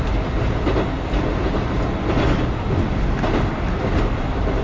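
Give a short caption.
Keihan 8000-series electric train running along the line, heard from on board: a steady low rumble of wheels and running gear.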